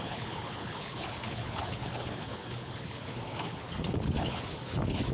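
Strong typhoon wind blowing over the microphone, with louder gusts buffeting it about three and a half and four and a half seconds in, over a steady hiss of heavy rain and the noise of street traffic.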